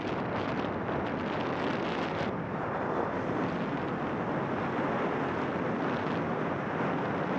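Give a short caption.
Wind buffeting a microphone on a moving motorcycle, swelling and easing in uneven gusts, over the running of a Yamaha XTZ 750 Super Ténéré's parallel-twin engine.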